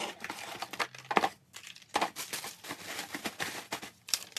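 Cardboard box and packing material being handled, rustling and crinkling in irregular bursts with short pauses.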